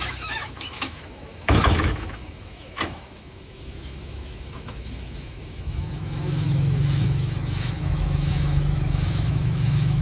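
A steady high chirring of insects, with a single loud wooden knock about one and a half seconds in, like a wooden door bumping shut. A lower steady hum joins about halfway through.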